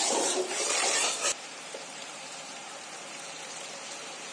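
Sugar syrup boiling in a metal pan while a spatula stirs and scrapes through it for about the first second and a half; after that only a faint, steady hiss of the bubbling syrup.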